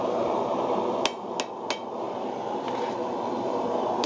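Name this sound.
blacksmith hammer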